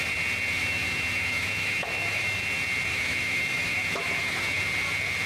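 Multi-blade rip saw machine running, its circular blades and motors giving a steady high whine over a low hum.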